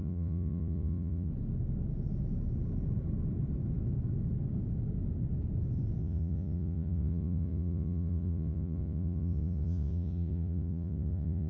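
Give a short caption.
Airliner cabin noise on approach: a steady, loud low rumble of the jet engines and airflow, heard inside the cabin.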